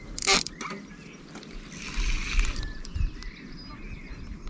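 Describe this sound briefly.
Fishing reel and tackle being worked while a hooked fish is played in.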